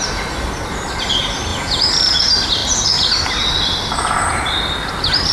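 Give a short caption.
Small songbirds singing.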